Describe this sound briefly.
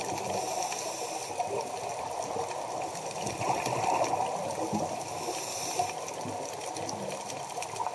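Scuba diver breathing through a regulator underwater.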